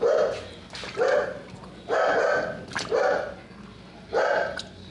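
A dog barking over and over, about one bark a second.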